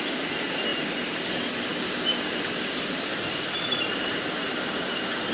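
Suzuki Grand Vitara 4WD's engine running low and steady as it drives slowly along a rough track, with a few faint, short, high bird chirps over it.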